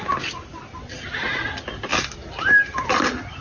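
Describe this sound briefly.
Dry banana leaves and leaf sheaths crackling and snapping as they are pulled and cut from a banana plant with a knife.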